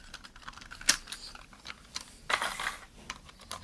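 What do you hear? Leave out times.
Hard plastic parts of a toy cordless vacuum being worked apart by hand: scattered sharp clicks and short scraping, rustling bursts.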